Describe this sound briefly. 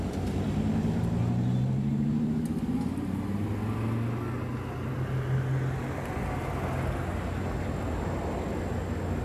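Car engines running nearby, their pitch wavering and rising as they rev or move off, with people talking in the background.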